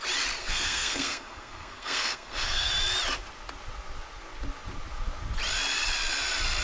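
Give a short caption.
DeWalt cordless drill driving a screw back into a welder's steel side panel.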